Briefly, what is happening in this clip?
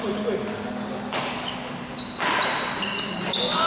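Badminton doubles rally in a large echoing hall: repeated sharp racket strikes on the shuttlecock and players' footwork on the court, with voices in the background.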